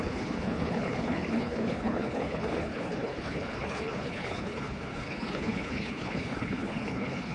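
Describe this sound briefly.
Freight train hauled by electric locomotive E191 014 passing close by: a steady rumble and clatter of the wagons' wheels on the rails, with a few sharp clicks.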